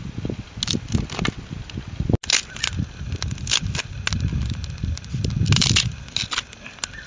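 Dry twigs snapped by hand, then a small stick fire crackling as more sticks are pushed into it: scattered sharp cracks over a low rumble, with the loudest cracks about two seconds in and again late on.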